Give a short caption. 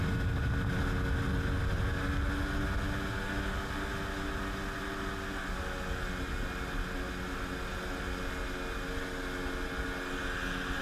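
Jet ski engine running at speed while towing an inner tube, with rushing water spray and wind buffeting the microphone.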